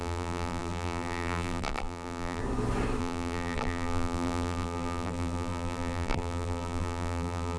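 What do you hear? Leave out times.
Steady low mechanical hum, like a motor or fan running.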